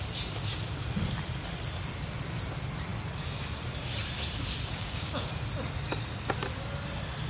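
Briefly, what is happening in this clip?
Insect chirping in a steady, high, rapidly pulsing trill that never lets up, over a low background rumble.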